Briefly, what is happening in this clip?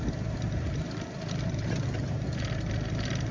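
An engine running steadily at an even pitch, a continuous low hum with faint ticks and rattles over it.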